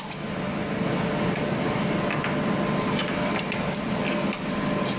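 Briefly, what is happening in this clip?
Socket wrench clicking and metal tools clinking as a bolt on a car's radiator fan shroud is undone.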